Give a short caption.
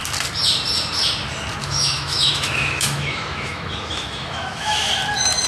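Crisp iceberg lettuce leaves torn off the head and pulled apart by hand.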